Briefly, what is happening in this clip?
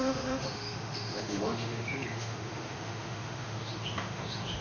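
Italian honey bees humming steadily around the entrance of a top bar hive.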